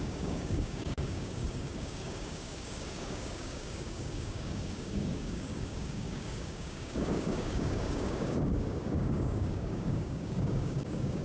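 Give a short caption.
Storm noise of wind and rain.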